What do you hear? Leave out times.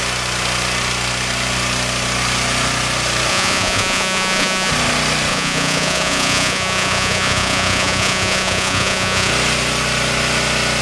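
Container delivery truck's engine running at a steady speed, driving the truck's hydraulic lift frame as it hoists a portable storage container onto the truck.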